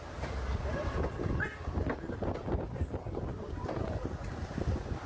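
Wind buffeting a phone microphone with a heavy, uneven rumble, and people's voices talking underneath.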